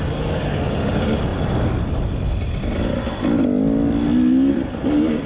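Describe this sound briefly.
2020 KTM 300 EXC's single-cylinder two-stroke engine revving up and falling back again and again as the throttle is worked.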